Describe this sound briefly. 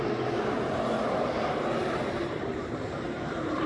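A field of USRA stock cars racing on a dirt oval, with several V8 engines running at once. It is a loud, steady engine din, the pitches rising and falling as the cars pass through the turns.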